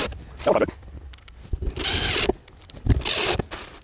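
Cordless drill running in several short bursts, driving screws into a wooden spacer strip.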